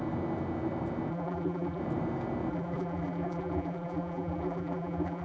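Steady cabin roar inside a Boeing 737-800 in its climb after takeoff: the drone of its CFM56 turbofan engines and rushing air, with a thin steady whine over it.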